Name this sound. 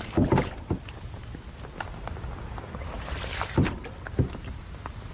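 kayak paddle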